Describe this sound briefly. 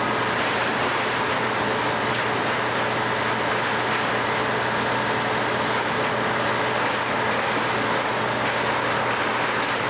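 Steady drone of a heavy engine running at a constant speed, with several steady tones over a continuous hiss.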